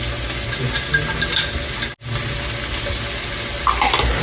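Sliced onions and green chillies sizzling steadily as they fry in oil in a pan. A few light clinks of a metal spoon against a glass bowl come about one and a half seconds in and again near four seconds, and the sound drops out for a moment just after two seconds.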